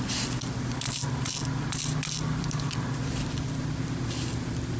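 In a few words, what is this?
tweezers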